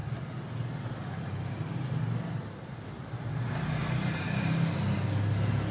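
A low steady hum, made of several close-pitched tones, that grows louder about three and a half seconds in.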